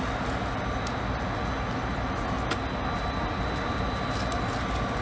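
Diesel locomotives idling steadily: a Clinchfield F-unit and the units coupled behind it, standing still with a low, even rumble.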